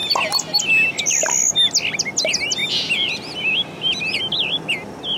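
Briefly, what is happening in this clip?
Birds chirping and calling: many quick, overlapping high chirps and sweeping notes, with a couple of brief held whistles.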